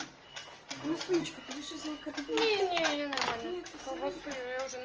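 Voices talking, among them a child's voice, with no words clear enough to make out.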